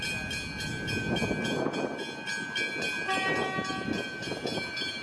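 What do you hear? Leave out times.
Railway level crossing with its warning bells ringing steadily while a Melbourne suburban electric train passes with a rumble that swells and fades.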